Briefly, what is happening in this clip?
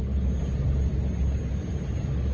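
Coast guard patrol boat siren wailing in a slow cycle, each wail rising quickly, holding.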